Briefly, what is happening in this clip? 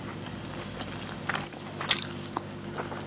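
Close-miked eating sounds of egg biryani eaten by hand: irregular wet chewing, lip smacks and small clicks, over a steady low hum.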